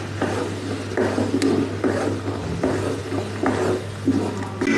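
Flat spatula scraping and stirring a thick ground masala paste in a metal kadhai, in repeated short strokes about two a second, with a louder knock against the pan near the end. The paste is being fried in oil (bhuna) until the oil separates.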